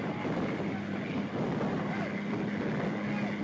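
Caterpillar 3406 diesel engine of an International 9900 semi running at highway speed, heard from inside the cab: a loud, steady drone at an even pitch over road noise.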